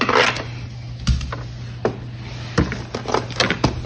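Plastic toy camper and dolls being handled: irregular light clicks and knocks of hard plastic pieces, with a quick cluster of them near the start.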